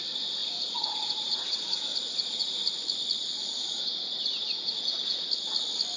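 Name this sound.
insects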